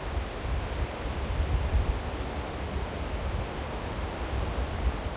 4th Aug 2022 - New Brighton beach on a Windy Day at Flood Tide
The sound of waves on a flat beach during flood tide on a windy day.
Recorded at New Brighton beach in the Mersey Estuary on the Wirral peninsular.
Long waves can be heard sweeping across flat sand towards my position with distant larger waves breaking on a sandbank further out. The tide is coming in, and by the end of the recording the water is a few inches deep around me. There was a strong breeze whipping up the waves in the estuary, but the zoom dead cat seems to do a good job of minimising the wind noise.
Recording Date - 2022/08/04 - @12:50
recording equipment - Zoom H6 (40% gain)>XYH6 mic (120°) + Zoom dead cat wind screen
Weather - sunny 16°C - North-Westerly wind (strong breeze)
Post processing
Low cut - 72 Hz (12 db)
High Shelf - 1800 hz - 3 db
Normalised to -3 dbfs
Fade in/out (3 secs)
Beach, Estuary, Flood, H6, Liverpool, Mersey, Ocean, Sea, Tide, Water, Waves, Wind, Windy, XY